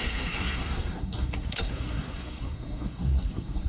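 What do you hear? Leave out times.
Fishing reel being cranked to retrieve a jig, giving a rapid, even ticking.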